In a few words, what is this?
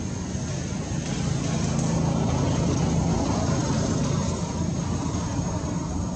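vehicle engine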